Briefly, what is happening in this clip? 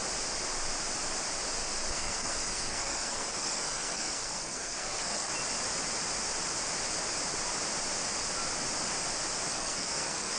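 A river runs steadily.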